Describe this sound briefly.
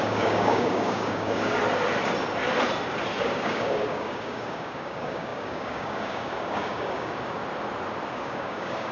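A train running by, its wheels clattering over the rails.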